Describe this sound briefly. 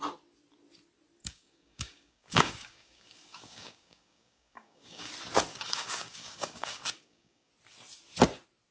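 Hands slapping and striking a man's head and neck in a rough head massage.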